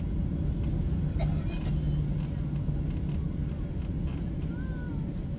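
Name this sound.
airliner cabin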